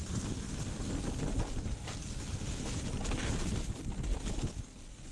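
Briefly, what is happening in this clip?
Mountain bike rolling over a rocky trail of dead leaves and snow: a steady rumble of tyres and rattling bike, with a few sharp knocks over rocks, and wind buffeting the microphone.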